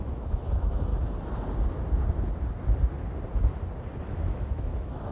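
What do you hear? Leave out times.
Wind buffeting the microphone in uneven gusts, over the steady wash of surf breaking on the shore.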